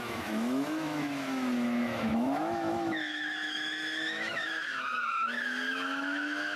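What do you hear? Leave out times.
BMW E36 M3's straight-six revving hard during a donut.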